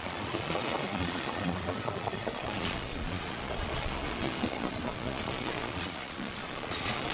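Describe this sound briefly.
Freight train's wagons rolling past at speed, wheels clattering over the rail joints in a continuous clickety-clack.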